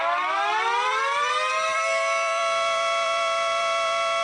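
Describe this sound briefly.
Miniature electric model of a 3T22B outdoor warning siren sounding a two-note chord.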